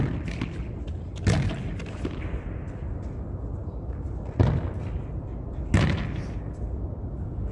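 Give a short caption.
A ball being hit against a wall over and over.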